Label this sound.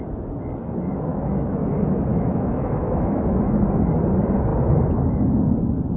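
wind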